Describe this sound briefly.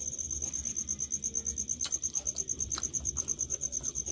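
A cricket trilling without a break in one steady, high, fast-pulsing note. Beneath it come scattered soft clicks and smacks of hands eating rice and curry from steel plates.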